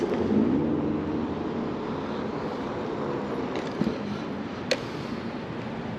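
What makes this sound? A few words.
car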